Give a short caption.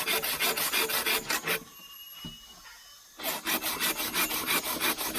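Hand saw cutting through a freshly felled green wooden pole, in bursts of quick back-and-forth strokes with short pauses between them.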